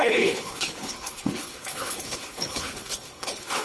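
Bed bug detection dog sniffing and breathing in short, irregular quick bursts close to the microphone. There is a brief pitched voice, loudest of all, at the very start.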